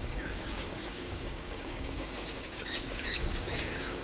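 Steady, high-pitched drone of a daytime insect chorus, with a few faint chirps about three seconds in.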